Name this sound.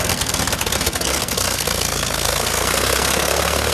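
aircraft engine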